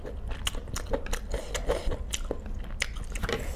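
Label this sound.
eating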